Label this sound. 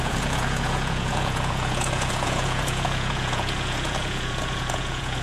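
tractor engine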